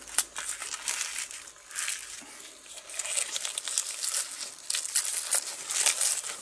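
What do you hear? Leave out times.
Fresh banana leaves crumpled, folded and pushed by hand into the open end of a bamboo tube, crinkling and rustling unevenly, with sharp crackles as the leaves are squeezed.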